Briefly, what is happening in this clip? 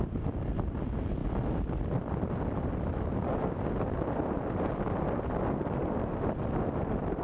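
Wind buffeting the helmet-mounted action camera's microphone at riding speed, a steady rushing noise, over the running of a Yamaha XT600's single-cylinder four-stroke engine.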